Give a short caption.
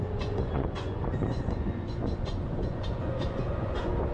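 Golf cart driving along a paved path: a steady rumble of motor and tyres, with frequent clicks and knocks from the cart's body and canopy frame rattling over the surface.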